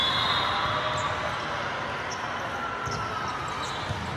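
Echoing din of a large sports hall with volleyball courts in play: balls bouncing and being hit, with a few short high squeaks.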